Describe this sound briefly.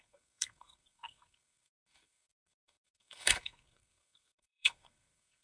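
Plastic bag crinkling and crab-leg shells cracking as seafood boil is handled and eaten, with some chewing.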